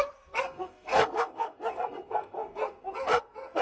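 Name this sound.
dog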